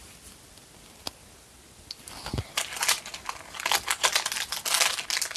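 Clear plastic packet of clay crinkling and rustling as it is handled, starting about two and a half seconds in, just after a soft thump.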